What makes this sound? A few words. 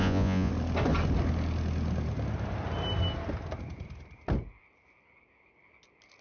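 sound effects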